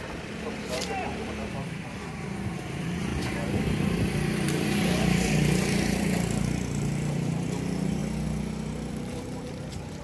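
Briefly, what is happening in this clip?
Many men talking at once, no words clear, while a vehicle's engine runs close by.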